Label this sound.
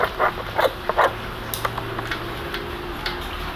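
clicks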